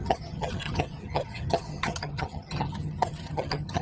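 Rapid, irregular hard clacks, several a second, over a steady low rumble of background noise.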